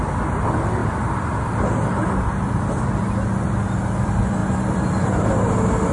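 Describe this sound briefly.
Steady rushing hiss of a compressed-air dryer-vent cleaning hose worked into a roof vent, blowing lint out, over a low steady machine hum.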